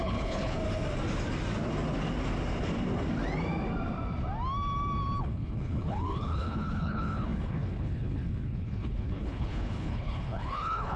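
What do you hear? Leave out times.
Expedition Everest roller coaster train running fast, with a steady deep rumble of the wheels on the track and heavy wind on the microphone.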